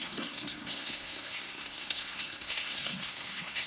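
Kitchen faucet running steadily into a sink, its stream splashing over a brass lantern generator and the hands rinsing it.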